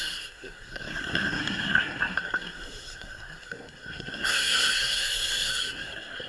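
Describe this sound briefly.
Scuba diver breathing through a regulator underwater.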